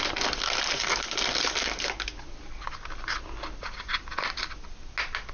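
Clear plastic packaging bag crinkling as small plastic storage tubs are handled and taken out of it, then a few sharp plastic clicks from a tub's snap-lock lid being worked in the second half.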